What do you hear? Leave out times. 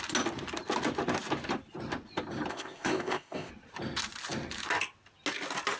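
Plastic front cover of a Honda Activa 4G scooter being pulled off by hand: a series of sharp clicks and knocks with scraping between.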